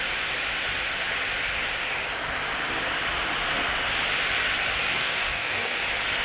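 Marinated meat and lamb chops sizzling steadily on a hot grill plate, a continuous hiss.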